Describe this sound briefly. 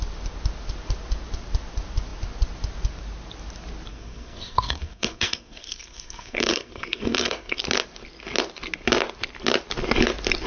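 Close-miked ASMR eating sounds.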